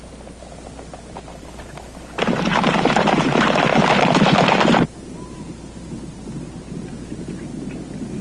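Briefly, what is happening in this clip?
Hoofbeats of a band of galloping horses on rocky, dusty ground, loud in two stretches.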